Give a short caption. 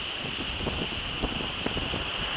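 Wind buffeting the microphone over the wash of breaking surf, with a steady high-pitched hiss.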